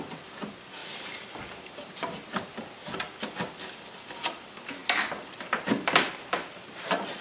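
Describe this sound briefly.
A glued wooden support plate being set onto a pinball cabinet's wooden frame and worked into place by hand: scattered knocks, taps and wood rubbing on wood.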